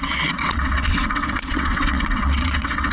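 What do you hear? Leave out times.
Downhill mountain bike rolling over a loose dirt and gravel trail, heard from a camera mounted on the bike: a steady low rumble of knobby tyres on the ground with many small knocks and rattles from the bike.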